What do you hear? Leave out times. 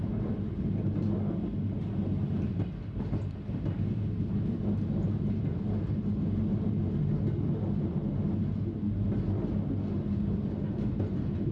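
Train running along snowy track, heard from the driver's cab: a steady low hum and rumble with scattered clicks from the rails.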